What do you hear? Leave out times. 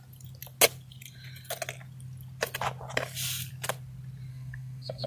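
Ruffed grouse giving a series of soft, short clucks and clicks.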